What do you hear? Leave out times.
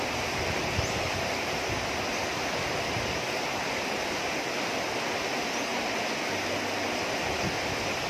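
Shallow river rushing over rocks and rapids, a steady rush of water with a low rumble that swells and fades.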